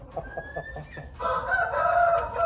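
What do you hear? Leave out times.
Chickens calling.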